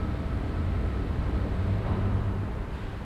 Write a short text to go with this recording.
In der U- Bahn Station Essen Philharmonie. Der Klang eines Fahrscheinautomatens, Schritte auf den Treppen, das Anlaufen der Rolltreppen, das Ein- und Ausfahren von Zügen. Inside the subway station. The sound of a ticket, vending machine, then steps, the start of the moving staircases, trains driving in and out of the station. Projekt - Stadtklang//: Hörorte - topographic field recordings and social ambiences